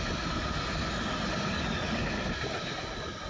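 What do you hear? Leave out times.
A Class 66 diesel locomotive passes at speed hauling a freight train.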